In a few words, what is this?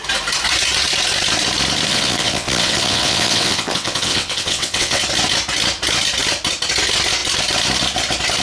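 car engine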